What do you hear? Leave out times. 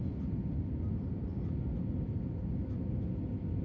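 Steady cabin noise of a jet airliner descending on approach to land.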